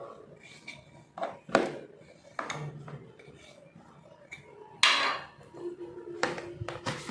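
Small steel bowl and steel spoon knocking and scraping against each other and the rim of a plastic container while turmeric is tipped out: a few separate clinks, with a louder scrape about four and a half seconds in.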